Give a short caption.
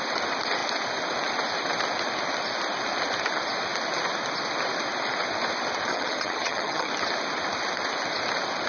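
Steady rain falling on rainforest foliage: an even hiss with many scattered drop ticks.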